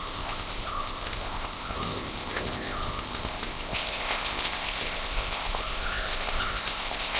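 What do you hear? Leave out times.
Thick spicy masala gravy simmering in a cast-iron kadai over a wood fire, bubbling and sizzling with a steady hiss that steps louder and softer a few times.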